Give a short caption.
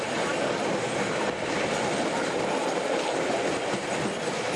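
Passenger train running on the rails, heard on board: a steady rumble of wheels and carriage with occasional faint clicks.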